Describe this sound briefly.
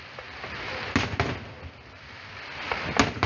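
Aerial firework shells bursting.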